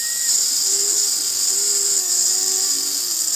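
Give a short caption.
Angle grinder running with its disc pressed against a steel plate: a steady grinding noise over a motor whine that wavers under load.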